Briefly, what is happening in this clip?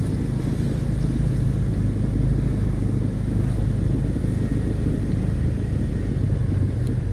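Motorcycle engines running at low riding speed: a steady low rumble with road noise.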